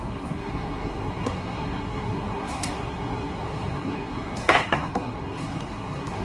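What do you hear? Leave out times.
Clear tape being handled and wrapped around an RC servo at a workbench: a few short rasps.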